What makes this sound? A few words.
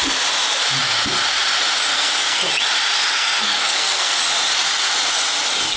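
toilet flush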